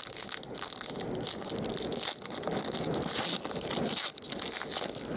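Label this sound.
card pack wrapper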